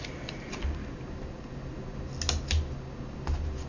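A few short, light clicks and crackles of paper planner stickers being peeled from their sheet and handled.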